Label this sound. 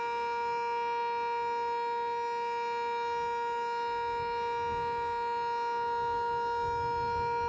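siren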